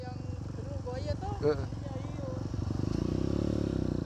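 Trail motorcycle engine running under way, its pulse growing louder about three seconds in as the throttle opens. A faint voice is heard over it in the first couple of seconds.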